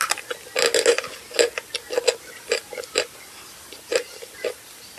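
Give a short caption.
Chalk being chewed close to the microphone: soft, regular chewing with sharp crunches every so often.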